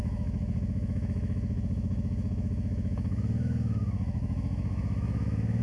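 Honda Transalp 600 V-twin motorcycle engine running under way at low speed, its exhaust pulsing in a fast, even beat. The engine note gets a little stronger about halfway through.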